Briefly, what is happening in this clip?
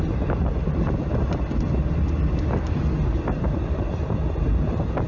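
Jeep Willys driving along a paved road: a steady low rumble of engine and tyres, with scattered clicks and rattles throughout.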